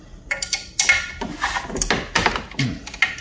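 A metal wrench clicking and clinking on the steel bolts of a pool booster pump's front housing as the bolts are worked loose. It is an irregular run of sharp clicks that starts under half a second in.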